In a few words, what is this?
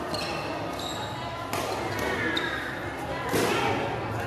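badminton racket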